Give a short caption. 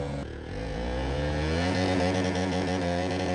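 KTM Duke motorcycle engine revving hard under load as it climbs a muddy grass slope, with the rear wheel spinning and throwing mud.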